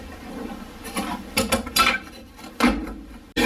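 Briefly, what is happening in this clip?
Scattered metal clicks, knocks and scraping as a furnace inducer motor is worked loose from its sheet-metal housing, its last mounting bolt just undone with a ratchet.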